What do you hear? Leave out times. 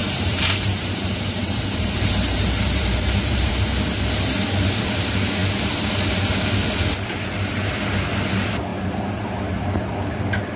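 Food frying in oil in a nonstick frying pan.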